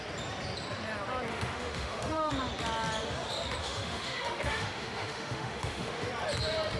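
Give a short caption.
Basketball gym chatter: scattered voices of players and spectators.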